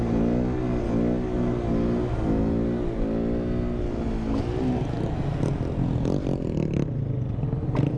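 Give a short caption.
2017 Honda Grom's small single-cylinder engine with stock exhaust, ridden around in circles, revving up and down over and over as the throttle is worked.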